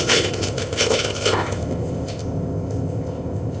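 Small metal drawer pulls and screws clinking and rattling together as they are handled, over the first two seconds, then only a steady low hum.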